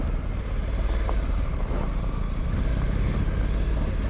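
Honda Africa Twin 1100's parallel-twin engine running steadily under way on a gravel track, with a steady rushing noise over it.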